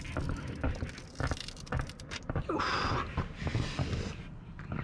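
Work noise from steaming and peeling old window tint off a car's rear glass: irregular clicks and knocks, with two short hissing bursts about three and four seconds in.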